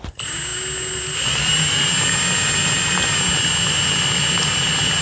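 Cordless drill running steadily with a high whine, turning a 3D-printed plastic planetary gear drive of 177:1 reduction. It starts just after the beginning and picks up, louder and slightly higher, about a second in.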